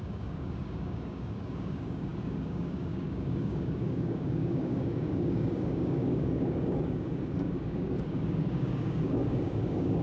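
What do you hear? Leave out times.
Automatic car wash machinery heard from inside the car.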